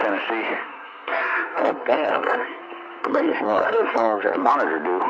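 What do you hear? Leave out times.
Voices of other stations coming in over a vintage tube radio receiver. The speech is thin and band-limited, with static hiss filling the gaps between transmissions.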